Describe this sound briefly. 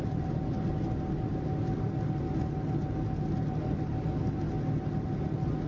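Boeing 787-9's Rolls-Royce Trent 1000 turbofan heard from inside the cabin while climbing out.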